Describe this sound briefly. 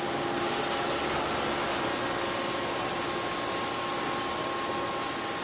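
Steady workshop machinery noise.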